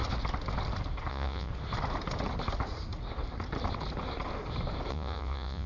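Downhill mountain bike descending a dirt trail at speed: wind rushing over the microphone, a low rumble from the tyres on the ground, and frequent clicks and clatter from the bike over bumps.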